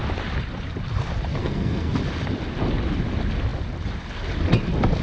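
Wind buffeting the microphone over the rush and wash of water along the hull of a sailboat under sail, with a few sharp ticks near the end.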